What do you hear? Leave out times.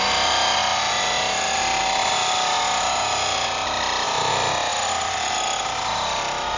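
A toy RC rock crawler's electric drive motors and gears whining steadily as it drives over sand, the pitch drifting a little up and down with throttle.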